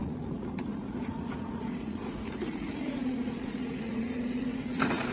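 Wet concrete tipped from a wheelbarrow onto a roof slab's steel mesh, a brief rushing slide near the end. Under it, a site machine's engine runs steadily, its pitch dropping slightly about two and a half seconds in.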